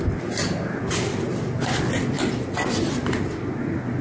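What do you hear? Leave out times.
A steel spoon scraping and tapping against a stainless-steel mixer-grinder jar as thick chilli chutney is scooped out: scattered light clicks.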